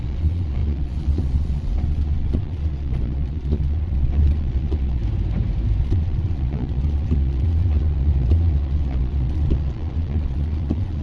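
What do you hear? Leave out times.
Car travelling at freeway speed in heavy rain, heard from inside the cabin: a steady low rumble of tyres on wet pavement, with rain hitting the windshield in many small ticks.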